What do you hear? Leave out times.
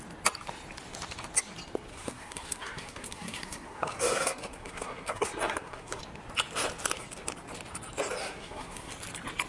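Close-up eating sounds of raw marinated shrimp: wet smacking, biting and chewing, with gloved fingers pulling the shrimp apart. Short scattered clicks run throughout, with a few longer, louder wet sucking sounds.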